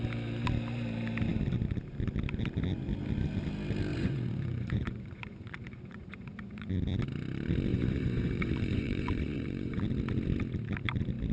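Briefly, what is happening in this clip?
Two ATV single-cylinder engines, a Can-Am Renegade 500 and an Arctic Cat 450 XC, revving up and down again and again as they ride through a mud bog.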